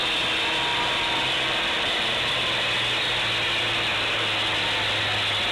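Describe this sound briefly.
Farm tractor engine running loud and hard under full load while pulling a weight-transfer sled.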